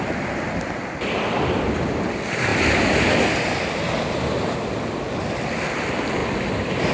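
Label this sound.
sea waves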